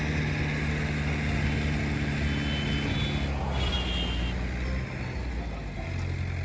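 Heavy diesel engine idling steadily. About three and a half seconds in, a car passes close by with a brief rush of tyre and wind noise.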